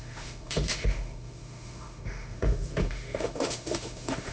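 Plastic kitchen containers being handled: a few soft knocks, then a quick series of light clicks and taps near the end as a plastic lid goes onto a storage container.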